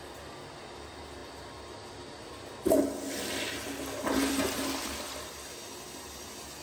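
Kohler tank toilet flushing: a sudden rush of water about two and a half seconds in, surging again about a second and a half later, then dying away. A steady low rumble runs underneath before and after the flush.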